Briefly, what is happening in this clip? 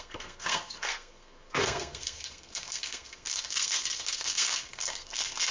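Plastic shrink-wrap being torn and crinkled off a trading card box.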